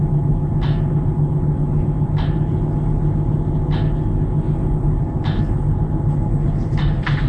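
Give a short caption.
Steady low machine hum of a running inline magnetron sputtering coating line.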